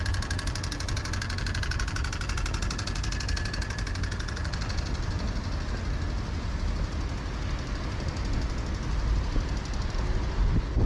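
City street traffic: motor vehicle engines running with a steady low rumble, and one vehicle passing close and loud about ten seconds in.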